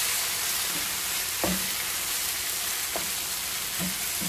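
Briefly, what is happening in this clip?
Onions, peppers and tomato paste sizzling steadily in a non-stick frying pan.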